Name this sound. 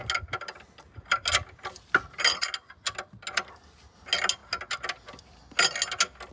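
ratchet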